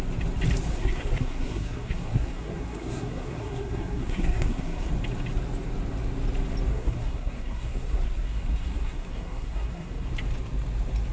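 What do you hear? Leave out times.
Off-road 4x4 vehicle driving: a steady low rumble of engine and tyres.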